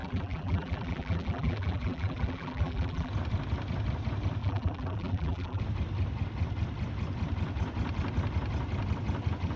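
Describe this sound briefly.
Long-tail boat engine running steadily, a rapid even pulse driving a narrow wooden boat.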